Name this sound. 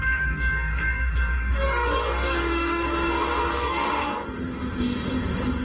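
train horn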